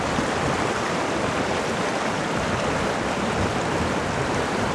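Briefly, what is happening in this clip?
Shallow, rocky river rushing over and around boulders: a steady, loud rush of riffles and small rapids close to the microphone.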